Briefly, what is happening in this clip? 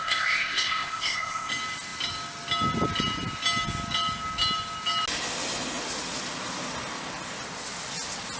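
Steam locomotive approaching with a train.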